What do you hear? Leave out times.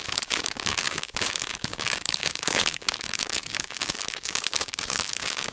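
Pink plastic candy wrapper crinkled in the fingers right up against an ASMR microphone: dense, continuous crackling with a few brief pauses.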